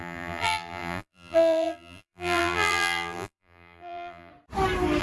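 Train horns sounding in a string of short blasts, each cut off abruptly before the next. The last blast slides down in pitch as the train passes, with the rumble of the train under it.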